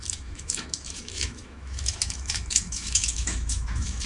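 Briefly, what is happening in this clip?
Metal tool clinking and scraping against a small electric motor's stator clamped in a steel bench vise as its copper windings are pried out: irregular sharp clicks and knocks with rasping scrapes between them.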